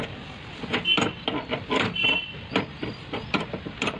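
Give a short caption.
An adjustable steel wrench clinks and knocks against the brass flare nuts and service valves as the refrigerant pipe joints are tightened, giving many short, sharp metallic clicks over a steady low background hum.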